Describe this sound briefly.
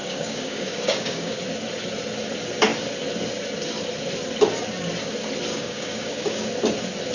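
Black sesame seeds being dry-roasted in a non-stick frying pan and stirred with a spatula: the seeds scrape and rattle across the pan over a steady hiss.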